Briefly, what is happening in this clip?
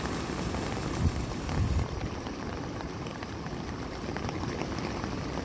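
Steady noise of heavy typhoon rain and surf washing over rocky shore ledges.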